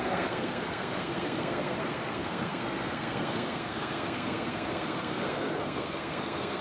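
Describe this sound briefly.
Single-engine radial-engined propeller plane flying past overhead: a steady engine drone and prop noise that eases slightly as the plane draws away.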